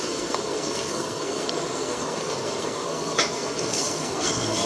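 Thick curry sauce simmering in an aluminium pot while a metal ladle stirs through it, with one sharp clink about three and a half seconds in as the ladle knocks against the pot.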